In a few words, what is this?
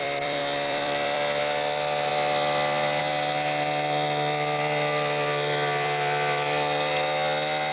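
hovercraft engine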